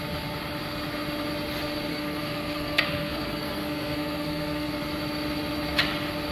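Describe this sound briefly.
Jones & Shipman cylindrical grinder running.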